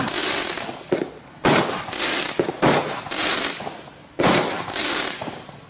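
Cyber Force firework cake firing shot after shot: about six sharp bangs, each followed by a fading hiss.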